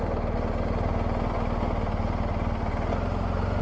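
BMW R 1250 GS Adventure's boxer twin running steadily at low revs as the motorcycle rolls slowly.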